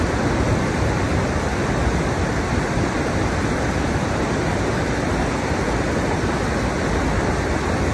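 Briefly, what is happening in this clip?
Shallow river water rushing steadily over the steps of a stepped riverbed, a constant even rush with no breaks.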